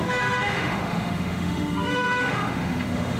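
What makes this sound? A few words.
car horn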